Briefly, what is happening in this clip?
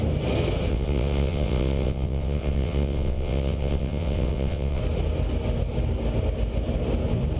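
Lotus Exige Cup 260's supercharged 1.8-litre four-cylinder engine running at low revs, heard from inside the cabin, as the car idles and creeps along a pit-lane queue.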